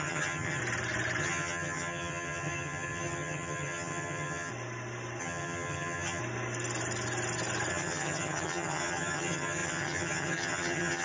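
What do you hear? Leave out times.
Wood lathe running with a steady motor hum while a hand-held turning tool cuts a spinning wooden dowel. The scraping hiss of the cut comes and goes in several passes.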